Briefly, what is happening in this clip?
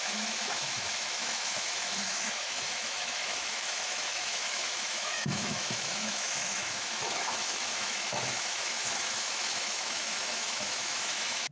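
Minced meat, onions and tomatoes sizzling in a frying pan with a steady hiss, stirred with a spoon.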